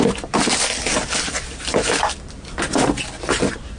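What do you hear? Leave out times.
Cardboard mail packages and books being handled: lifted, shuffled, set down and slid onto a wooden bookshelf, giving a run of short rustles and knocks.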